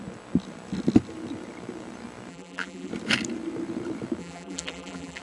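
Underwater sound from a snorkeler's camera: scattered muffled knocks about a half and one seconds in, then a few sharp clicks, the loudest near the middle, over a low steady hiss.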